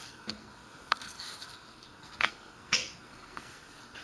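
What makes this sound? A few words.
ceiling fan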